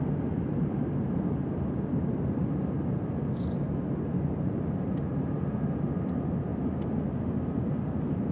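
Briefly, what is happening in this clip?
Steady low engine rumble with a constant low hum.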